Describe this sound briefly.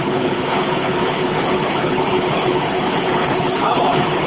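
Bowflex Max Trainer M7's air-resistance fan whining at a steady pitch under hard pedalling during a sprint interval.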